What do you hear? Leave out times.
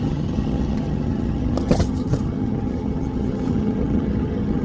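A steady low mechanical hum.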